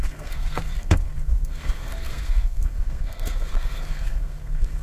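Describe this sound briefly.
Steady low rumble and hum of a small boat at sea.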